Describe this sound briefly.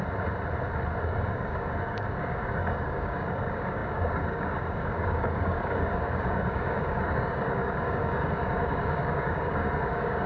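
Polaris Sportsman 570 ATV under way, its single-cylinder engine running steadily.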